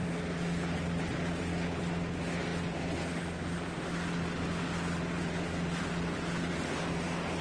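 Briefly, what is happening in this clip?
Small fishing boat's engine running steadily underway, a low even hum under heavy wind buffeting on the microphone and water rushing past the hull.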